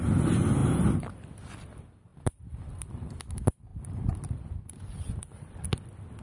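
Wood campfire crackling, with sharp pops and snaps scattered irregularly throughout. A low rushing gust swells briefly about half a second in.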